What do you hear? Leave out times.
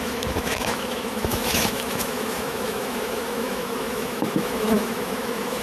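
A honey bee colony buzzing in a steady hum as a mass of bees crawls over a board ramp into the hive during a colony split. A few sharp clicks break the hum.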